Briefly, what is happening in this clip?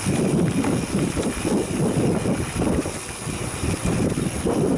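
Mountain bike riding fast down a dirt singletrack: wind buffeting the microphone in uneven gusts, over the rolling noise of the tyres and small rattles and knocks from the bike over bumps.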